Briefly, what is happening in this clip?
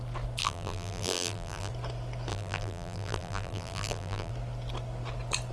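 Close-up eating sounds: crab legs being cracked open and the meat chewed.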